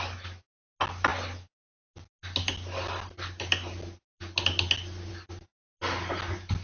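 Scattered clicks and taps of a computer mouse and keyboard, irregular and spaced out, over a steady low electrical hum.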